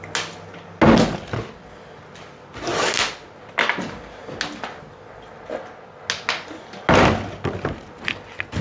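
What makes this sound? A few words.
water bottle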